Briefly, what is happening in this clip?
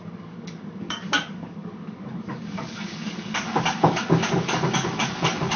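Water pouring from a metal saucepan into a glass jug.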